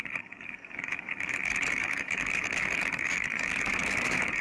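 Mountain bike rolling fast over a dirt trail: steady wind rush on the microphone, with rattling and clicking from bumps. It grows louder about one and a half seconds in.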